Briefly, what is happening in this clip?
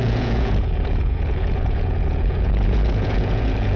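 Yamaha Raptor 700R quad's single-cylinder four-stroke engine running hard under throttle on a dirt trail, very loud and close.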